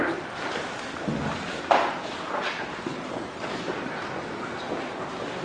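Scattered footsteps and shoe scuffs on a hard tiled floor as people shift in place, with one sharper knock a little over one and a half seconds in.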